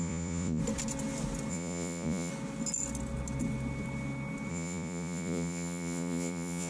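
Light clicks and small rattles from handling switches and gear in a light aircraft's cockpit with the engine stopped, over a faint steady high tone.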